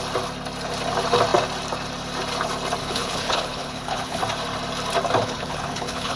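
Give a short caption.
Tractor engine running, driving the hydraulic concrete mixer, as rocks and dirt clatter around inside the turning steel drum.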